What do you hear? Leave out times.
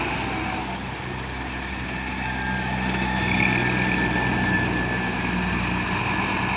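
Diesel engine of a Hino six-wheel dump truck running steadily as the loaded truck creeps over soft, muddy ground.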